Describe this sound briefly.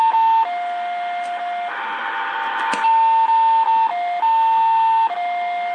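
Ham radio receiver putting out interference from a plugged-in Samsung phone charger.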